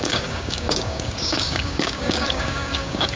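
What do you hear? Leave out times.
Hands kneading and rubbing seasoning into raw pork ribs on a wooden board.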